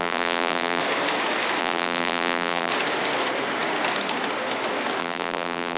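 O scale model steam locomotive and train rolling along the track, a steady rushing noise with faint ticking of wheels over the rail joints, heard through a constant loud hiss.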